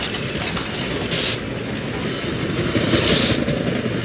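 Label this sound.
train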